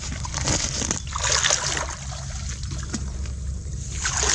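Shallow muddy water splashing and sloshing in irregular bursts as people wade and grope by hand in the mud for mussels, over a steady low rumble.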